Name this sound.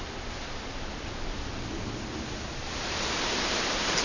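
footsteps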